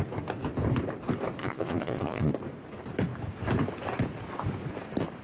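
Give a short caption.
Aerial fireworks going off in a dense barrage: rapid, overlapping bangs and crackles with hardly a pause.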